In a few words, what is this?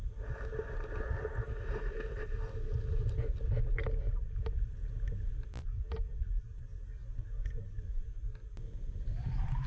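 water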